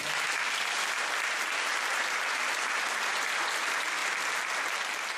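The last notes of a string quartet die away at the very start, then an audience breaks into steady applause, which tapers off near the end.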